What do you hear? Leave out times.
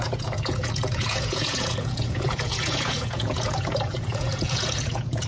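Chicken stock pouring from a carton into a slow cooker full of soup: a steady splashing trickle of liquid into liquid.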